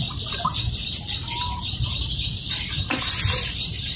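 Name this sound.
wildlife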